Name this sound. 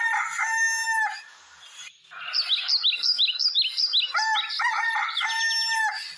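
rooster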